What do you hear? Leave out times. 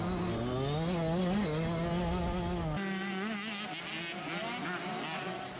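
Dirt bike engine revving up and down on a motocross track, heard close with a heavy low rumble.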